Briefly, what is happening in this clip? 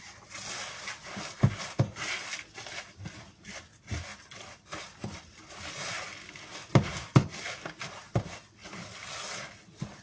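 Spatula stirring and scraping oat-filled cookie dough in a mixing bowl: irregular soft scrapes and small knocks.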